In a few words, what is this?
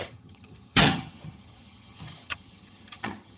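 toy motor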